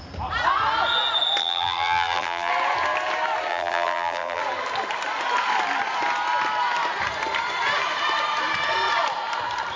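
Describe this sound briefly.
Girls' voices shouting and calling during volleyball play in an echoing sports hall, with the sharp knocks of the ball being struck.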